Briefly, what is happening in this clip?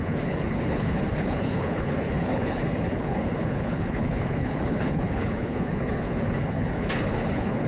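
Steady rumble of an R160 New York City subway car running between stations, heard from inside the car.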